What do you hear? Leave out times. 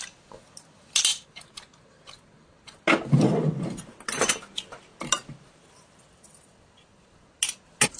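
Kitchen food-prep clatter: a run of sharp clicks and knocks from a knife on a wooden cutting board and from spice jars, a sauce bottle and a plastic bowl being handled on the counter, with pauses between.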